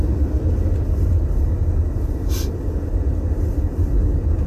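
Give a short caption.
Cabin noise of a Skoda Octavia 2.0 TSI driven slowly on snow on studded Nokian Hakkapeliitta 10 tyres: a steady low rumble from engine and road, without the stud hum heard on asphalt.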